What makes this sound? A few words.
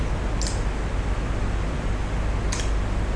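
mouse click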